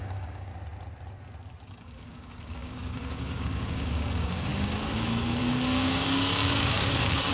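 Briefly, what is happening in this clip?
Pro stock four-wheel-drive pulling truck engine at full throttle.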